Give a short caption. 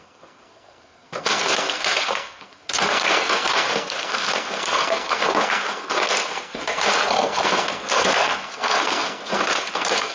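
Cofra thermo boots trampling a cardboard box full of broken model train house pieces, which crunch and crackle continuously under repeated stomps.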